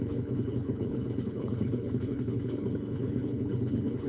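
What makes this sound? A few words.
motorcycle engine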